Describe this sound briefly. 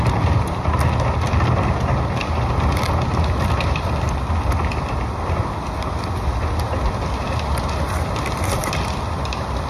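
Peel-and-stick butyl flashing tape being handled on a roof, with many small crackles and ticks over a steady low rumble.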